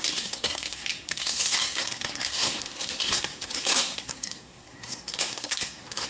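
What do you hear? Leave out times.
Foil wrapper of a trading-card pack crinkling and crackling as it is handled and opened by hand.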